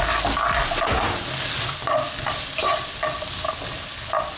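Sliced onions and green peppers sizzling in oil in a wok, with a spatula scraping and tapping against the pan in a series of sharp clicks as they are stirred and lightly sautéed.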